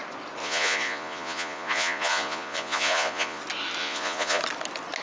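Irregular light clicks and clatters of things being handled, a dozen or so, the loudest about two and three seconds in.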